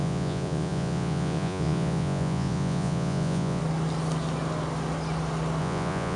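Steady low mechanical hum with a faint low rumble of outdoor background noise, no bird calls standing out.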